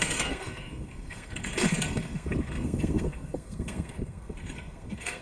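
Well pulley creaking and clattering in uneven bursts as the rope runs over it, lowering a bucket into an open well.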